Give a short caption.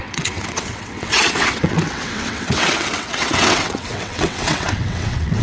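Clear plastic stretch wrap crinkling and rustling as it is pulled off a pallet load by hand, in several irregular bursts.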